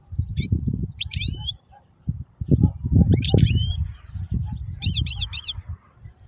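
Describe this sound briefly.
European goldfinch singing in five short bursts of fast, high twittering notes, over a low rumbling noise.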